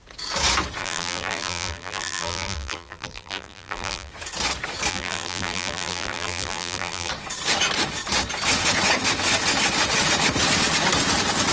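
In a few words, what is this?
car engine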